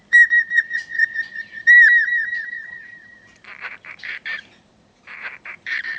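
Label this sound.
cockatiel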